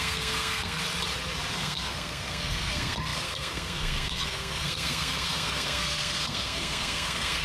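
Durian flowers stir-frying in a wok: steady sizzling, with a slotted spatula scraping and clicking against the pan now and then as the vegetables are tossed.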